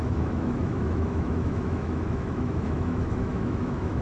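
Steady road and engine noise inside a moving car's cabin, a low, even rumble.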